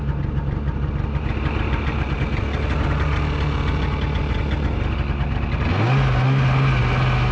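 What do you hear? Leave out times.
Two-stroke snowmobile engine running steadily at a low, even speed.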